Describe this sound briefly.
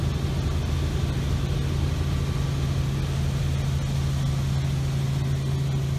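Helicopter in flight heard from inside the cabin: a steady low drone of engine and rotor.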